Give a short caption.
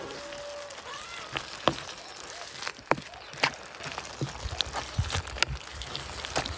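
A wooden spoon stirs chunky vegetables in a clay tagine, giving many sharp clicks and knocks against the earthenware over a steady hiss from the simmering stew.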